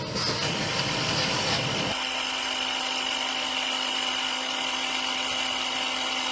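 A rushing, rubbing noise for about two seconds, then a hand-held electric power tool running steadily on the machine's slideways, with a constant hum and a high whine.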